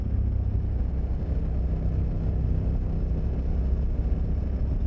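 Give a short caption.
KTM 1290 Super Adventure S's V-twin engine running steadily at a constant cruising speed, under a loud, even rumble of wind and road noise on a wet road.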